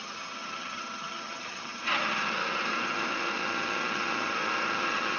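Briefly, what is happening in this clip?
Milling machine spindle driving a face mill through aluminum plate: a steady machining whir with a whine.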